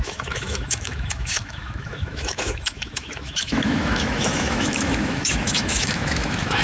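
Eating sounds: irregular sharp clicks and smacks of chopsticks and snail shells while cooked river snails are picked up and eaten. About halfway the background hiss rises.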